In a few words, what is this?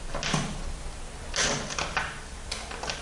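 hand tools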